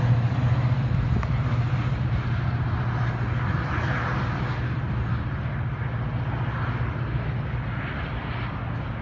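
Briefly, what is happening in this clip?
Metra double-deck commuter train cars rolling past with wheels clattering on the rails.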